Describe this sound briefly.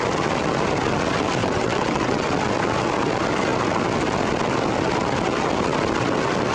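Heavy rain falling, a steady, even hiss that does not let up.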